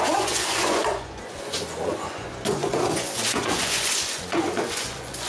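Cardboard box and plastic bag rustling and crinkling as a shock absorber is pulled out of its packaging, in two bouts, with a few sharp knocks near the end.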